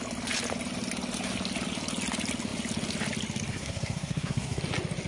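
Irrigation water running and trickling through rice paddies, with a steady low hum underneath and a few light clicks.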